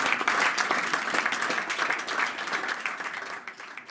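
Audience applauding, the clapping fading out toward the end.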